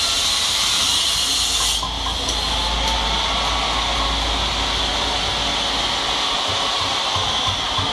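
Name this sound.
stone rasping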